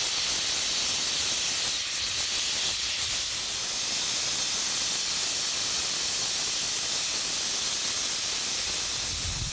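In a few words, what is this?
steam locomotive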